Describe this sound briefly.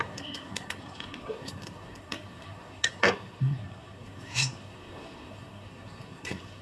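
Knife blade scraping and chipping the hard rind off a ripe pumpkin, in irregular short scrapes and sharp clicks, with a few louder knocks of the blade against the rind.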